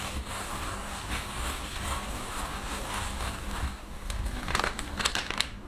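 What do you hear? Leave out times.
A plastic-gloved hand kneading and squishing sticky fish-and-tapioca pempek dough in a stainless steel bowl, with plastic crinkling from the glove and the starch bag.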